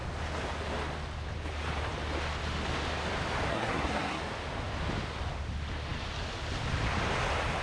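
Ocean waves washing onto a beach, a continuous surf that swells and eases every few seconds, with a low wind rumble on the microphone.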